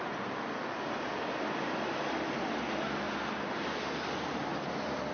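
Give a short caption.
Electric multiple-unit trains running on the tracks, a steady rumble and rush of wheels on rail.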